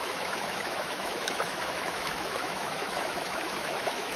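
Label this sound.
stream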